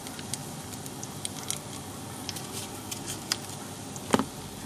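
Chicken wings sizzling in oil in a nonstick frying pan, with a steady hiss and scattered small crackles and pops. One louder knock comes about four seconds in.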